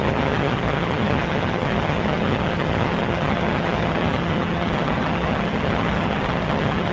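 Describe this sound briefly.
Loud, steady drone of a Dyke Delta's rotary engine and propeller with air rushing past, heard from inside the cockpit in flight.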